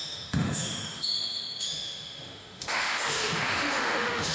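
A basketball bounced once, hard, on the hardwood court floor about half a second in, followed by high squeaking tones. Near the end there is a loud stretch of noise lasting about a second and a half as players go for the rebound under the basket.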